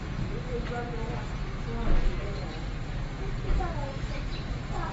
東河村, Donghe Township - Tourists
Bun shop, Tourists, Traffic Sound, The weather is very hot
Donghe Township, 花東海岸公路, 6 September 2014